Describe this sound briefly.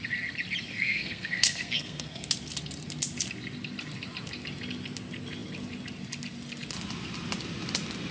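Dry twigs and sticks clicking and snapping as they are handled and laid for a fire.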